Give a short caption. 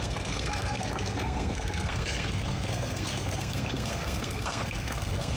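Water trickling and splashing lightly, over a low steady rumble.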